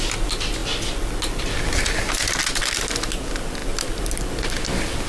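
Clear plastic cover film crinkling over a diamond painting canvas, with scattered light clicks and taps as a drill pen and fingers work the resin drills and painter's tape.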